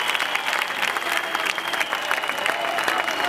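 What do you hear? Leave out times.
A large protest crowd shouting and cheering.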